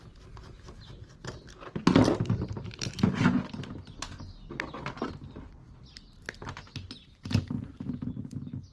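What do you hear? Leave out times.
Hand tools and small metal parts clicking, knocking and clattering at irregular intervals as a sewing machine's motor is taken apart.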